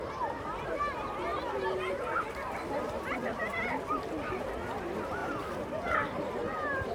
Lots of kids and families on a beautiful hot summer Sunday afternoon.
Berlin, Germany, 2 August 2015